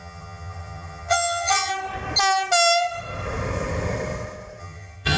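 Train horn sounding four short blasts in two high-low pairs over the low rumble of a passing train, which then fades away. Near the end the sound cuts abruptly to a louder rushing outdoor noise.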